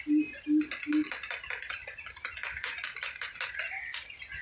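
A low hooting note, pulsed about two and a half times a second, stops about a second in. Then comes a run of quick, irregular crisp clicks and snaps of grass stems in a stand of tall grass.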